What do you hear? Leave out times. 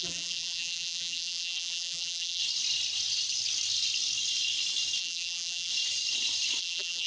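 A steady high hiss throughout, with a few faint light knocks now and then.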